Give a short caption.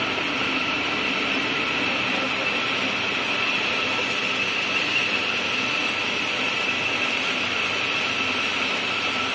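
Label die-cutting machine running steadily as the printed label web feeds through its rollers: an even mechanical hum with a constant high whine.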